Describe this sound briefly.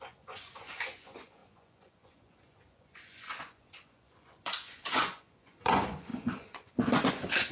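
Irregular clicks, knocks and rustles of card and metal die plates being handled off to one side, as a hand-cranked die-cutting machine is loaded and run to cut a paper label.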